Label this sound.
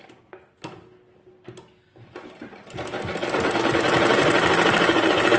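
sewing machine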